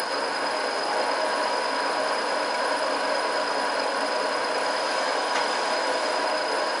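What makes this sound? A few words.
lathe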